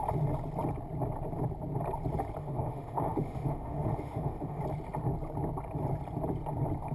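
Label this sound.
kayak hull water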